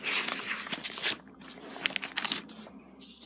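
Paper pages of a spiral-bound notebook being flipped by hand, a few quick rustles of paper one after another.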